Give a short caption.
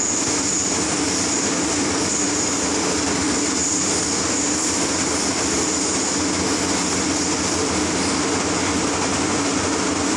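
MTR M-Train (Metro-Cammell electric multiple unit) running through a tunnel, heard from inside the carriage: a loud, steady rumble of wheels and running gear.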